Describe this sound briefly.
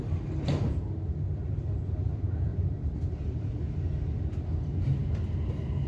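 Dubai Metro train pulling away from a station, heard from inside the car: a steady low rumble.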